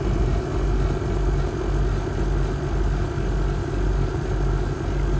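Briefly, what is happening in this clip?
2021 Toyota GR Supra's turbocharged 3.0 L inline-six idling steadily in Park, heard from inside the cabin as a low rumble with a slow, even pulse.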